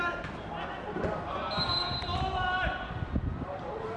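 Voices calling out across a football pitch, with several dull low thuds in the second half.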